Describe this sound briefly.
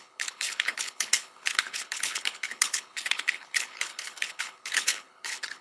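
Typing on a computer keyboard: runs of rapid key clicks in bursts, with short pauses between them.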